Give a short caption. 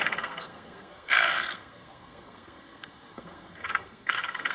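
Crow calling: a string of about five calls of differing length.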